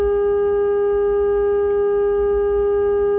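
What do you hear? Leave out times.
Northern Electric Model 5000 tube radio's loudspeaker giving a steady test tone with faint overtones: the signal generator's modulation coming through the set while its IF transformers are aligned to peak the output.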